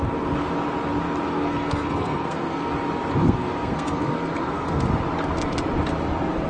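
A vehicle engine idling steadily, with a few light metallic clicks as a red booster-cable clamp is handled at the truck engine's alternator terminal.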